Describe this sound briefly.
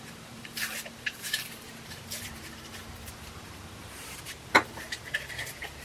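Scattered small scrapes, clicks and taps of hand tools and hands working soft clay pieces, over a faint steady hum.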